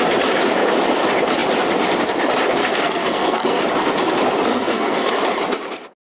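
Passenger carriage of a steam-hauled train running at speed, heard from an open window: steady rushing running noise with wheels clicking over rail joints. The sound drops away abruptly about five and a half seconds in.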